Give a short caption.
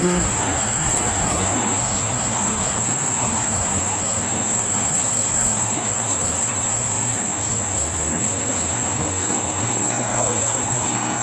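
Steady high-pitched trill of a summer insect chorus, continuous throughout, with a faint low hum underneath.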